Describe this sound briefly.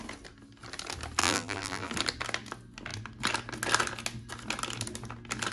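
Clear plastic packaging bag crinkling and crackling irregularly as hands handle it and unwrap it.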